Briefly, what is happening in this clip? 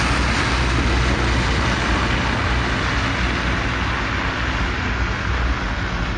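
A car driving past on a wet, slushy street.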